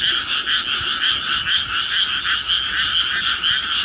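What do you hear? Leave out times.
A dense chorus of many frogs croaking together, a continuous mass of rapid pulsed calls.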